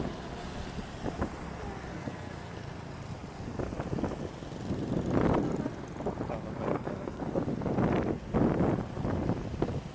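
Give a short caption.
Motor scooters running along a road, heard from one of them.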